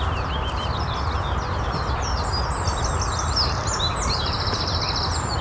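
Songbirds singing: a mix of quick chirps and whistled notes, with a fast trill a little past the middle, over a steady low rumble and hiss of outdoor background noise.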